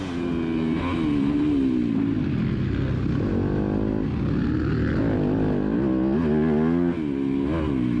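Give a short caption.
Yamaha motocross bike's engine revving hard and backing off again and again under racing.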